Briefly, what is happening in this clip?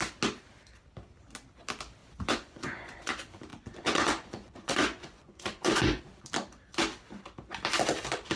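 Cardboard parcel being cut and torn open by hand.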